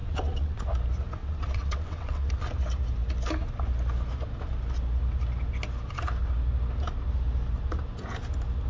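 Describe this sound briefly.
Plastic wiring-harness connectors and wires being handled and unplugged in an engine bay.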